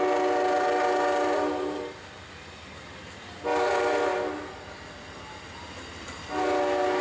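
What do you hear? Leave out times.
Amtrak passenger train passing close by: the locomotive's air horn sounds a series of blasts, long and short in turn, as for road crossings, over the steady low rumble of the coaches' wheels on the rails.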